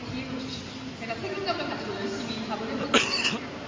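Low, indistinct talking, then a single cough a little past three seconds in, and a short click just before the end.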